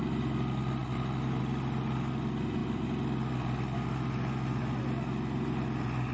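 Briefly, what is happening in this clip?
Ford tractor's diesel engine running steadily and loudly as it tries to pull a loaded sugarcane trolley out.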